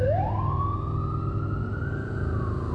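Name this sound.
police siren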